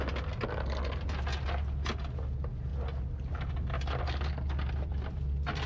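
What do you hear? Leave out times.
Anchor line and chain hauled in by hand over a fiberglass boat's bow: the metal chain clatters and knocks against the gunwale in many irregular strikes, over a steady low rumble.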